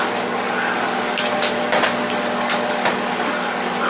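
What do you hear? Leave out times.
A person chewing a mouthful of dry saltine crackers: a handful of short, sharp crunches over a steady low hum.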